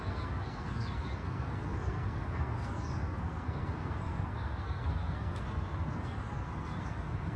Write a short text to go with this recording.
The Drive Moor Crescent Moorside Little Moor Jesmond Dene Road, A westie, is scared of my hat, and has to be dragged past by her owner, At the end of the lane, a couple, unload pallets from the boot of their car, into the allotments, Treetop starlings call